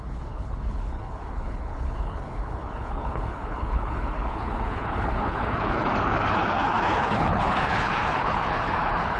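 Twin-engine jet airliner taking off at full thrust: the engine noise swells to its loudest about six and a half to seven and a half seconds in as the plane lifts off and climbs away, then eases slightly.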